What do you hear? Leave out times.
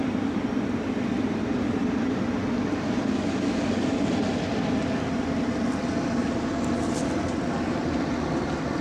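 Sherp amphibious ATV's diesel engine running steadily, a low even drone.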